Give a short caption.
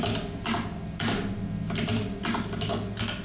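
Typing on a computer keyboard: irregular runs of keystrokes.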